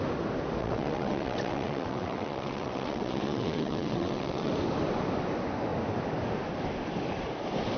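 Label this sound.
sea waves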